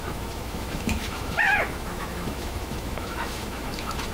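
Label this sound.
dog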